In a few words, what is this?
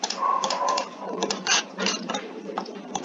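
computer keyboard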